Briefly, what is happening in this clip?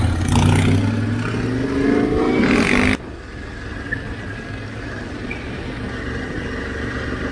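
Motorcycle engine revving up and down.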